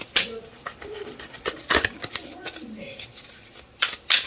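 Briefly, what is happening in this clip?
A deck of oracle cards being shuffled by hand, the cards slapping together in sharp clicks.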